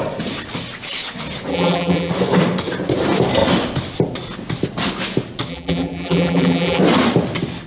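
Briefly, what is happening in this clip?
A flat paintbrush scrubbing paint onto sawn wooden ornaments in repeated short strokes.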